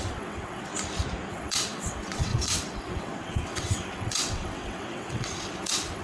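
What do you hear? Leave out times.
Irregular sharp plastic clicks and knocks, about a dozen of them, as a washing machine timer and its knob are handled and pulled apart.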